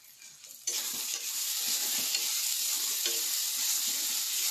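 Food frying in oil in a wok, a loud sizzle that starts abruptly about a second in, with a spatula scraping and knocking against the pan as it is stirred.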